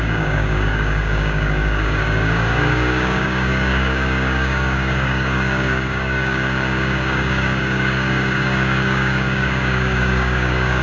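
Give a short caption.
Airboat engine and propeller running at speed.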